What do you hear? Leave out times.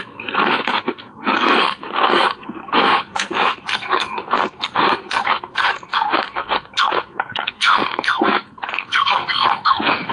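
Block ice heavily coated in matcha powder being bitten and chewed.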